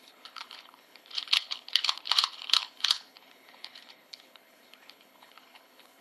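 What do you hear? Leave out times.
LanLan 2x2 puzzle cube being turned by hand.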